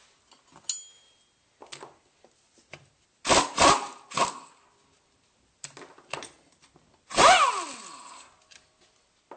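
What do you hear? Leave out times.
Impact wrench running the half-inch cover bolts out of a Ford 8.8 differential housing in repeated short bursts, several of them dying away with a falling whine as the tool spins down.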